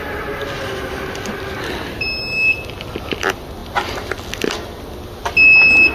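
Electric motor hum of a retrofitted power-liftgate kit on a Hyundai Kona as the tailgate finishes rising, stopping about two seconds in. Then a short high beep from the liftgate's buzzer, a few sharp clicks, and a second beep near the end.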